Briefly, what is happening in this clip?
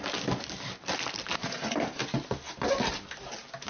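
Cardboard boxes being handled and opened by hand: cardboard scraping and rustling.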